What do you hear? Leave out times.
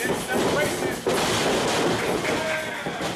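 A thud as a wrestler's body is slammed onto the ring mat by a German suplex.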